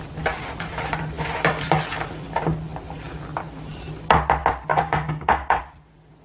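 White plastic spoon stirring and tossing a salad of kidney beans, chickpeas and sweet corn in a plastic bowl: soft scraping and clacking of the spoon against the bowl, with a quick run of sharper knocks about four seconds in. The stirring stops about six seconds in.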